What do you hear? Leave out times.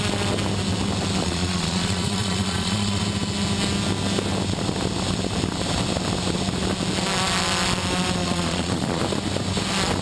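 XP2 quadcopter's electric motors and propellers running, heard from the camera mounted on the craft: a steady buzzing drone whose pitch wavers a little as the throttle changes, with hiss over it.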